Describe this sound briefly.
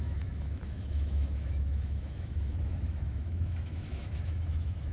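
Freight train cars rolling past with a steady low rumble.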